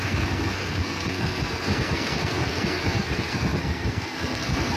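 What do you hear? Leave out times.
Motorcycle engine running steadily at road speed, heard from the rider's seat, with a strong wind rush over the microphone.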